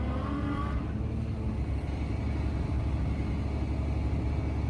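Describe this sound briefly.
2011 Volvo EC240CL excavator's six-cylinder diesel engine running steadily while the boom and arm are worked hydraulically, its pitch rising and falling with the load.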